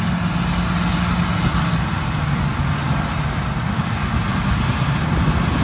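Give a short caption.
Diesel engines of a John Deere S790 combine and a tractor pulling a grain cart, running together in a steady drone. The drone swells briefly several times as the machines move.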